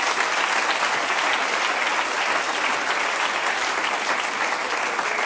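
Theatre audience applauding, a dense, steady clapping that eases slightly toward the end.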